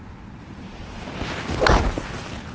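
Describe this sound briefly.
A golf iron striking a teed-up ball.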